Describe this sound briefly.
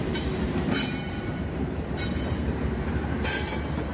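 Freight train passing close by, led by Norfolk Southern diesel locomotives. The engines give a heavy low rumble over the steady noise of wheels on the rails. About a dozen brief, sharp wheel screeches are scattered throughout.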